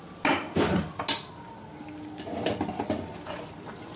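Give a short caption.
Pressure cooker lid being twisted open and lifted off.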